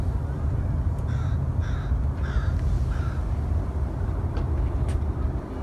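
A crow cawing four times in quick succession, over a steady low rumble of wind on the microphone. A couple of faint clicks follow a little later.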